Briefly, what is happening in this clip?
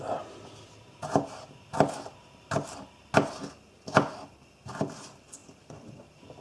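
Spyderco Native 5 folding knife chopping red bell pepper on a plastic cutting board.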